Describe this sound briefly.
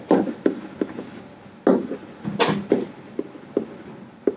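A pen stylus tapping and scratching on a hard writing surface as words are handwritten, in quick irregular clicks.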